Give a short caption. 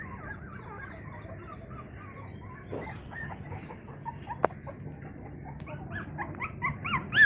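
A litter of American bully puppies squealing and whimpering as they play-fight, many short high squeaks in quick clusters.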